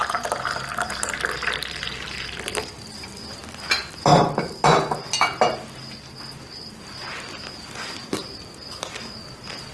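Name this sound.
tea pouring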